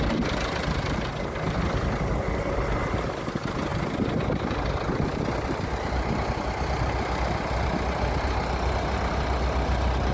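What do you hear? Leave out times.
Wind buffeting the phone's microphone in a snowstorm, with road traffic running alongside.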